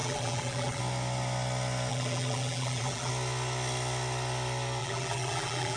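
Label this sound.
leaf blower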